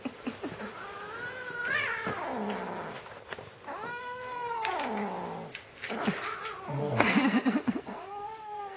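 Cat yowling: three long, drawn-out calls, each rising and then falling in pitch.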